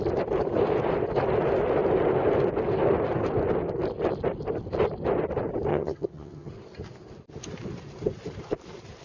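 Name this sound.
wind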